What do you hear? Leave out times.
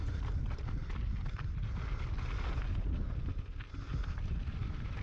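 Mountain bike descending rocky singletrack: tyres crunching and rattling over loose rock, with many sharp knocks and clatters from the bike, and wind buffeting the camera's microphone.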